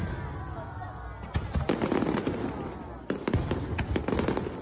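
Aerial fireworks display: shells bursting with sharp bangs, a few at first and then a rapid string of overlapping bangs from about one and a half seconds in.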